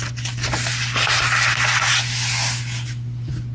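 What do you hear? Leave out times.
A paperback book's paper page being turned and smoothed flat by hand.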